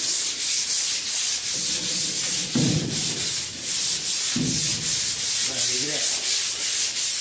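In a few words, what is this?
sandpaper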